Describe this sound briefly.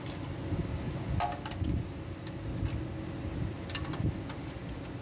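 Scattered sharp metal clicks and clinks of a hand tool turning the bolts of an automatic transmission oil pan, over a steady background hum.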